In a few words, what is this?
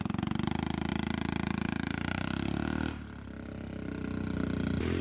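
ATV engine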